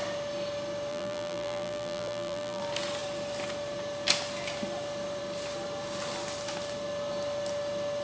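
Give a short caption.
Steady background hum with one constant unbroken tone.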